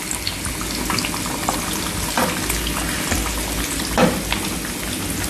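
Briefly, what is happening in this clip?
Batter-coated chicken deep-frying in oil.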